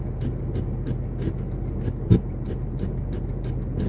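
Steady low hum with fast, even ticking, about three or four ticks a second, and a single sharp knock a little over two seconds in.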